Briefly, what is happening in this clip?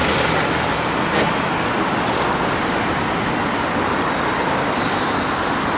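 Steady road traffic noise.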